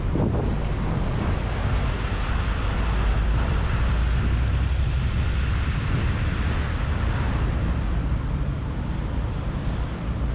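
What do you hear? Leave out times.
Road traffic on a city street: cars passing with engine and tyre noise.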